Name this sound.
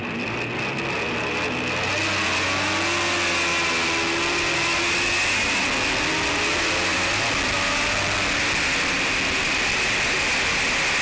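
motorcycle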